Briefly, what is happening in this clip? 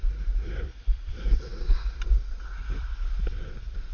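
Wind buffeting a body-worn camera's microphone while skiing downhill, with skis scraping and hissing over lumpy snow in irregular bursts.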